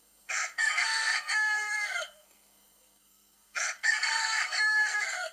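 A recorded rooster crowing twice over the stage loudspeakers, each crow lasting about two seconds, the first beginning about half a second in and the second about three and a half seconds in.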